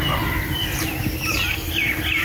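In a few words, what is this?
rooster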